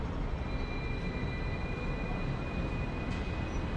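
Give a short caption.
Hong Kong double-decker electric tram running along its rails with a steady low rumble. A thin high-pitched whine comes and goes over it.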